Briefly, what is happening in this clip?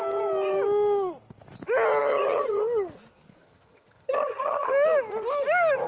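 A pack of harnessed sled huskies howling together, several long wavering howls overlapping. They howl in three bouts with short pauses between.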